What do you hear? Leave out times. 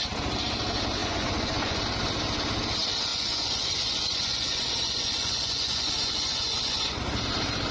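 Engine-driven homemade circular saw bench running steadily while its blade rips wooden planks lengthwise. The high sound of the cut changes several times as the wood is fed through and the blade moves in and out of the cut.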